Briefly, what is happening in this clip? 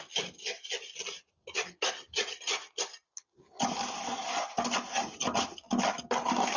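Small hand trowel scraping stiff, gritty concrete mix out of a plastic five-gallon bucket in repeated scraping strokes, coming in bursts with short pauses between.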